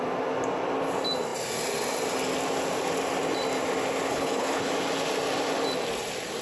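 Portable induction cooktop running with a steady fan noise and a low hum that cuts in and out. Thin pancake batter hisses faintly on the hot pan from about one and a half seconds in, as it is poured and swirled.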